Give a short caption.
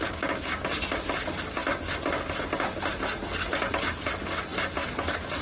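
Naked mole-rats moving about on loose bedding chips: irregular small clicks, taps and rustles over a steady low hum.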